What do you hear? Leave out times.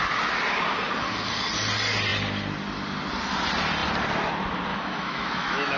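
Road traffic passing close by: cars and motorcycles going by one after another, the tyre and engine noise swelling and fading several times.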